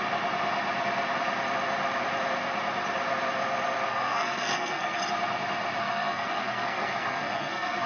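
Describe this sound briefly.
A few light metal clinks.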